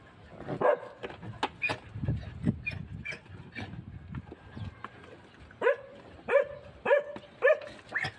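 Dog barking five times in quick succession near the end, after scattered short yips and knocks.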